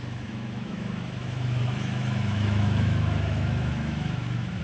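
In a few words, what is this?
hum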